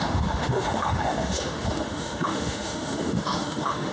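A Kiko doe and her newborn kid shifting about in straw while the kid nurses, with several short, soft calls and small low thuds scattered through.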